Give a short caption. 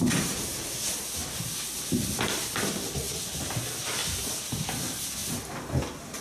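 Chalk writing on a chalkboard: a long stretch of dry scratching with short taps and clicks of the chalk against the board.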